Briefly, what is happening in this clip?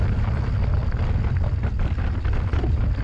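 Wind buffeting a GoPro's microphone: a loud, steady, deep rumble with rushing noise over it.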